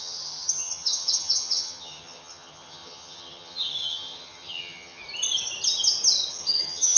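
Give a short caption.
Birds singing outdoors.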